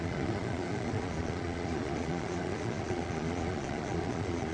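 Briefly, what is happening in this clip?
Graphite pencil scratching on paper in quick, light shading strokes. A steady low background rumble runs underneath and is the loudest part of the sound.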